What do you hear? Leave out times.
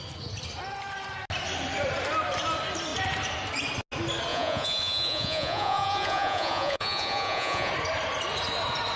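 Live game sound in a large, echoing gym: basketballs dribbling on a hardwood court with players' and spectators' shouts, in several short clips cut together.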